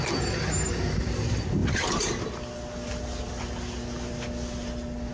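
A building's entry door being opened and let shut: a click just after the start, then a cluster of latch and door clatters about two seconds in. After that the sound drops to a steady low hum.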